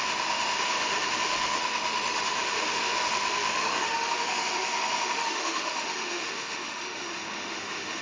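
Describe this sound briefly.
Chinese mini lathe motor running with the chuck spinning, a steady whine that bends in pitch and fades as the speed control potentiometer is turned down.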